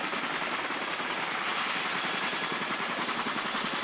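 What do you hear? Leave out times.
A CH-47J Chinook's twin turboshaft engines running with both tandem rotors turning while it sits on the ground: a steady, loud mix of high turbine whine and rapid rotor-blade beating.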